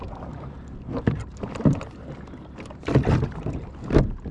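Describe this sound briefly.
Water splashing and slapping against a kayak's hull.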